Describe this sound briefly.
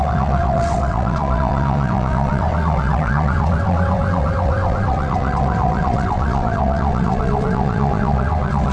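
Fire engine responding with sirens: a fast-warbling siren sounds over a Federal Q mechanical siren whose wail slowly winds down.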